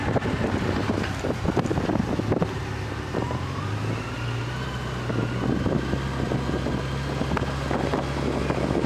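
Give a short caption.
Motor vehicle engine running steadily at low road speed.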